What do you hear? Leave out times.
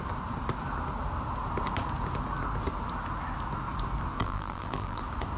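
American Cocker Spaniel gnawing a chew bone: faint, irregular clicks of teeth on the bone over a steady low hum.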